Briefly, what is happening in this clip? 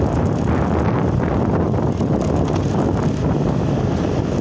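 Small motorcycle engines running steadily while riding along a street, with road and wind noise.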